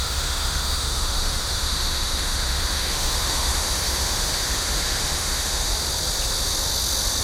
海濱路240-2號, North Dist., Hsinchu City - Facing the woods
Facing the woods, traffic sound, bird sound, Dog, Cicada cry, The sound of the garbage disposal field